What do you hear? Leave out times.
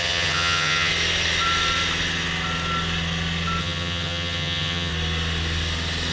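Cat 242B3 skid steer's diesel engine running and swelling as the machine drives and turns.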